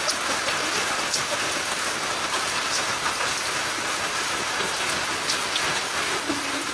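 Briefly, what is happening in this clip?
Batter-coated chicken pieces frying in a pan of hot oil, sizzling steadily with occasional sharp pops.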